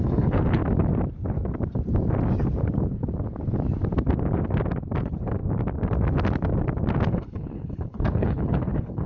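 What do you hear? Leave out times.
Strong wind blowing across the microphone: a loud, gusty rumble that swells and eases again and again.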